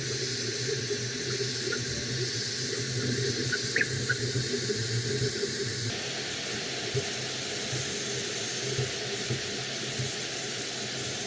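FLSun V400 high-speed delta 3D printer running a print: a steady fan hiss over a low hum, with a few brief chirps near the start and about three and a half seconds in. The sound shifts about five and a half seconds in.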